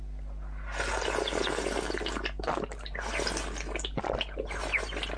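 Close-miked slurping of liquid from a small glass cup: a wet, crackly slurping noise that starts about half a second in and runs on with short breaks.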